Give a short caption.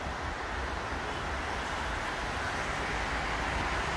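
Steady traffic noise from a busy multi-lane highway, tyres hissing on the wet road.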